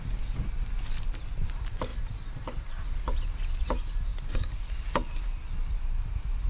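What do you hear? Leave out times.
Chef's knife cutting meat into small cubes on a wooden butcher block.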